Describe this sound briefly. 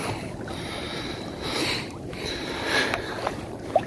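Water lapping and splashing against a moving kayak's hull.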